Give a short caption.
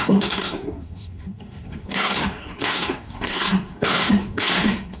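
Ratchet wrench clicking as it is worked back and forth on a mower-deck pulley bolt: a few uneven strokes early on.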